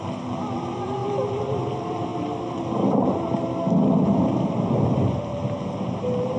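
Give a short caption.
Muffled, low-fidelity film soundtrack: sustained low tones that shift in pitch like held chords.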